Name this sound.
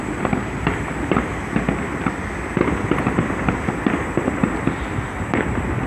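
fireworks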